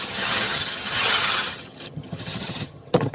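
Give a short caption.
Clear plastic containers and drink cans being set down and slid into place, a string of sharp clicks, clinks and knocks.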